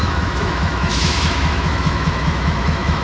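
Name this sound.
diesel locomotive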